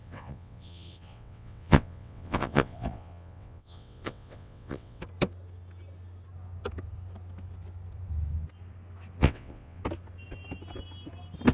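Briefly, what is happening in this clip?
Scattered sharp clicks and knocks of hard plastic parts and a screwdriver as a ride-on toy jeep is assembled: the seat screwed down and the steering wheel fitted. A steady low hum runs underneath.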